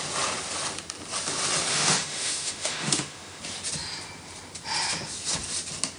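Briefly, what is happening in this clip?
Cardboard box rustling and scraping as a toddler shifts and handles things inside it, with irregular small knocks.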